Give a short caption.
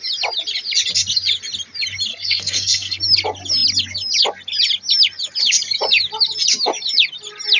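Aseel chick peeping rapidly and without pause.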